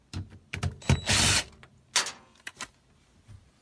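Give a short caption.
Sheet-metal access panel of an air handler being opened and taken off: a string of irregular knocks, clicks and scraping rattles.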